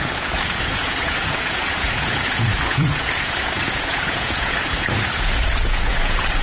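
Steady rushing noise like running water, with faint high ticks repeating a little more than once a second. A low rumble comes in about five and a half seconds in.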